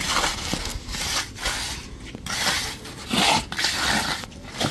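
Irregular scraping and rubbing strokes, roughly one a second, the loudest about three and a half seconds in.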